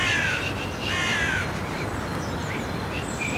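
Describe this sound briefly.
Bird calling.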